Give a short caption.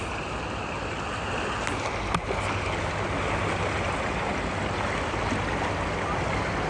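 Water flowing and rippling over rocks at the edge of a creek, a steady rushing.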